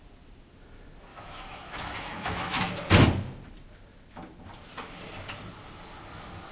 Raw sound of cheap sliding doors open/close. Various takes captured in a middle size livingroom (some reverb) with zoom H4n. Normalized/render in Reaper.
close, door, open, sliding